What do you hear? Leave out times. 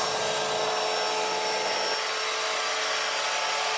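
Pressure washer running steadily: a constant motor hum under the hiss of the water jet as the lance rinses foam off car bodywork.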